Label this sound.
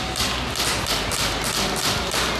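airsoft gun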